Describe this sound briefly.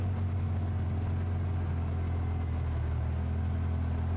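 Polaris off-road vehicle's engine running under way on a trail, its pitch rising and falling as the throttle changes.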